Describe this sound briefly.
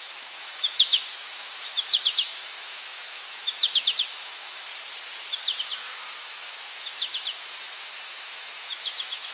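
Insect chorus.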